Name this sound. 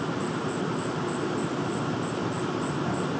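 insect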